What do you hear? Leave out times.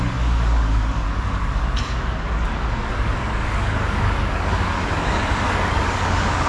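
Street traffic on a city boulevard: cars driving past with a continuous low engine rumble and tyre noise, swelling several times as vehicles go by.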